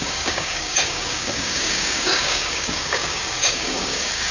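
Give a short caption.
Stuart Twin Victoria model twin-cylinder horizontal engine running slowly.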